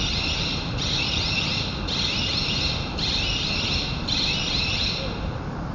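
A warning alarm in a train washing bay sounds a warbling high tone in five pulses, about one a second, and stops about four and a half seconds in. Under it runs a steady low rumble as a bullet train stands or approaches at the bay's entrance.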